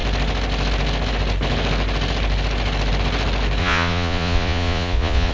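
Continuous rapid rattling of a pneumatic hammer at work. It runs steadily, with a brief sharper burst about four seconds in.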